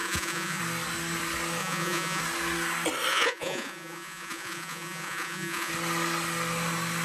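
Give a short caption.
Electric stick blender running in a bowl of liquid, blending cream and yogurt into the soap oils, with a steady motor hum.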